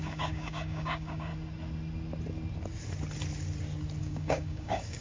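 Pit bull panting in quick short breaths over a steady low hum.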